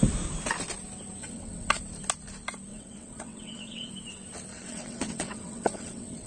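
Light clicks and knocks of a spoon against a metal saucepan and of cooked tubers dropping onto a leaf as they are tipped out of the pot. It opens with a brief loud rushing rumble that cuts off under a second in.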